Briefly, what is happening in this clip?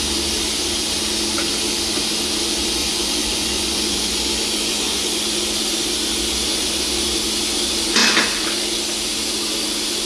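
Light clinks and taps of a small paint cup and mixing tools as touch-up paint is mixed.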